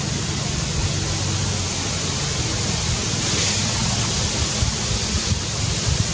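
Steady rushing wind on the microphone with leaves rustling, turning to uneven low buffeting gusts near the end. A faint short high call sounds near the end.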